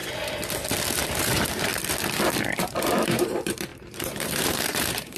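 Clear plastic packaging bag crinkling and rustling as it is opened and handled and a drill pen is pulled out, with a sharper tap a little past halfway.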